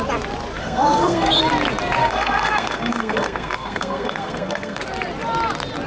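Several voices shouting and calling out during a football match, over a scatter of short sharp taps.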